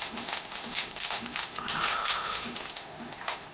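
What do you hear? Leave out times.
A small zip-lock plastic bag of stud earrings being opened and fingered: a rapid, irregular run of light clicks and crinkles of thin plastic.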